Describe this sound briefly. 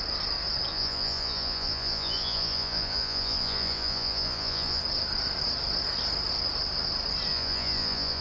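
Insects chirring steadily at a high pitch.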